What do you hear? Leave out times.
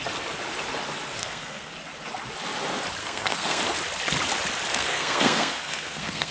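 Small waves washing on a sandy shore with some wind, the noise swelling and easing.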